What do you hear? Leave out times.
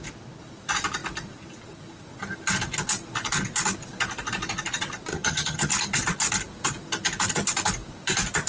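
Typing on a computer keyboard: fast runs of key clicks, broken by a few short pauses.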